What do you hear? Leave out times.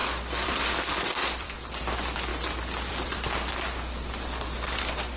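Paper-faced fiberglass insulation batt being pulled out of a wall cavity by hand.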